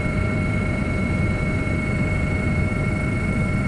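Helicopter running steadily: a loud, even rotor and engine noise with a steady high-pitched whine on top.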